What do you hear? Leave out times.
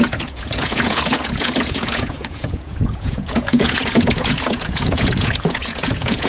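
Fishing boat at sea.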